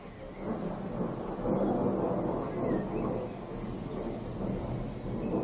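A long roll of thunder. It builds about half a second in, is loudest a couple of seconds later, then slowly eases but keeps rumbling.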